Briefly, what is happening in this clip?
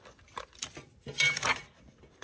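Irregular clicks, scrapes and rustling of hands and tools working among the plastic covers, wiring and ignition coil in a car's engine bay, with a few louder clusters of clatter.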